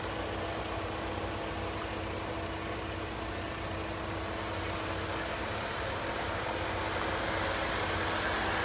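Steady outdoor background noise with a constant low hum; a distant vehicle's noise swells about seven and a half seconds in and eases slightly near the end.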